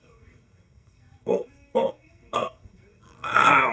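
A voice making three short grunts about half a second apart, then a longer, louder drawn-out vocal sound near the end.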